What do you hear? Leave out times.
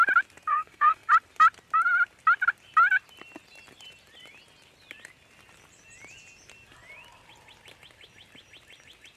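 Turkey calling.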